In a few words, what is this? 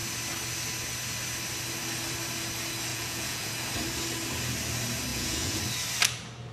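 cordless drill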